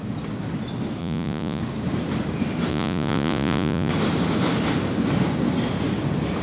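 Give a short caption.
MBTA subway train passing, its wheels clicking over rail joints.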